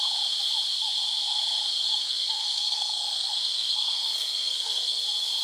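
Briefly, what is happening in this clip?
Dusk chorus of insects: a steady high-pitched trilling.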